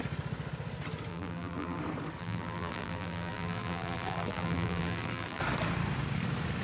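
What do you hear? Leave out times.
BMW G 310 GS motorcycles' single-cylinder engines running as the bikes ride down a dirt slope in turn, getting louder as they pass.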